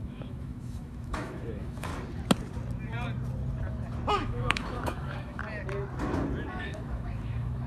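A baseball bat cracking against a pitched ball about two and a half seconds in, sending it up as a pop-up, with another sharp knock about two seconds later, over spectators' voices.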